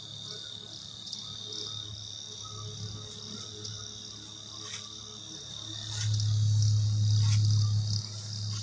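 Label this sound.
insects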